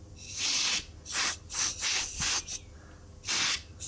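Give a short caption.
Compressed-air blow gun hissing in bursts as it blows loose sand out of a greensand mould cavity.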